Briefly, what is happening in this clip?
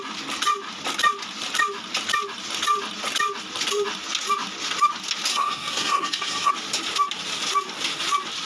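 Old Ruston Hornsby diesel engine running steadily at slow speed.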